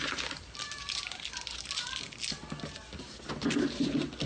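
A cardboard box being handled and opened by hand: scattered rustling, scraping and tapping of the cardboard and packaging, with a few louder knocks near the end.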